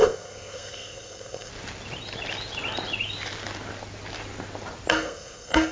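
Hatchet blows on a wooden stake: two sharp strikes about two-thirds of a second apart near the end, each with a short ring.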